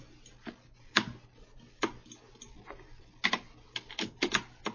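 Computer keyboard keys and mouse buttons clicking in a dozen or so scattered, irregular taps while values are entered and an object is resized on screen.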